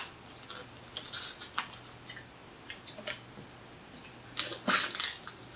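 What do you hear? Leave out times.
Mouth sounds of eating blue crab: biting and chewing on pieces of crab in the shell, a string of irregular short wet clicks and crunches.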